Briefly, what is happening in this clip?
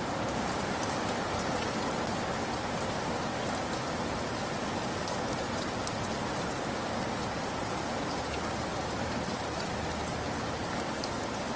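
Steady rain, an even hiss with scattered sharp ticks of single drops.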